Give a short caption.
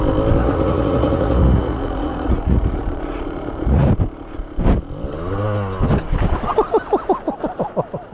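Kawasaki KDX 200 two-stroke trail bike engine running and revving on a slippery snow descent, with sharp knocks as the bike jolts.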